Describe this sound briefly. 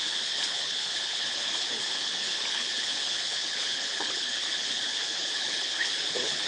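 Steady high drone of an insect chorus, held in several pitch bands, with a few brief faint squeaks and scattered soft clicks over it.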